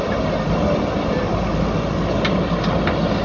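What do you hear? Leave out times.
JCB 3DX backhoe loader's diesel engine running steadily while the backhoe arm works, swinging and lowering its bucket onto a concrete culvert pipe.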